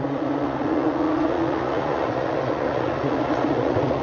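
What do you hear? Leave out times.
In-cabin road and engine noise of a minivan driving at night, sped up to triple speed.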